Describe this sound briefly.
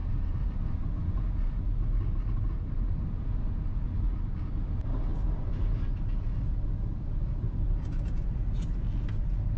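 Older pickup truck driving in town, heard from inside the cab: a loud, steady low rumble of engine and road noise.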